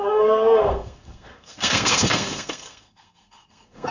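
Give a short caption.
A woman's voice wailing in two long, drawn-out cries, like exaggerated crying.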